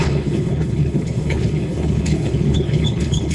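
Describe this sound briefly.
Steady low rumble of machinery running on a construction site.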